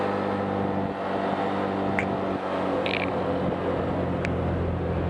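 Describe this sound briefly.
Motorcycle engine running under way, with road and wind noise.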